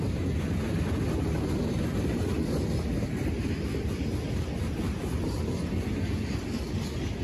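Freight train of open-top and covered hopper cars rolling past, its steel wheels on the rails making a loud, steady, low rolling noise.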